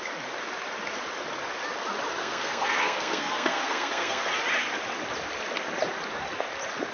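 River water rushing and splashing steadily around a raft moving downstream.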